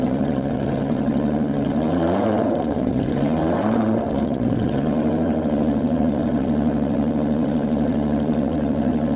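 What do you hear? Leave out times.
Mercedes M120 V12 running through 12-into-4-into-1 open headers on its first start. After a steady high whine.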